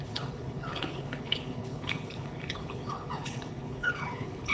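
Mouth sounds of someone chewing a burnt barbecued rib: scattered wet clicks and smacks, with a couple of short squeaky mouth noises near the end, over a low steady hum.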